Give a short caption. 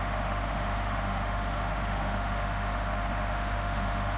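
Case MX110 tractor's six-cylinder diesel engine running steadily under a light load, gradually getting a little louder, while it spreads slurry through an umbilical hose.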